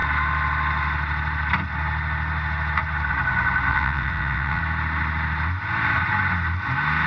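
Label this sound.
car engine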